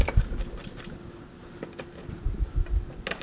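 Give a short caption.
Chef's knife knocking and clicking on a cutting board in an irregular run of taps, the blade working crushed garlic.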